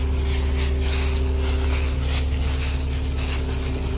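An engine idling steadily, a constant low hum, with irregular faint rustling and clicking over it.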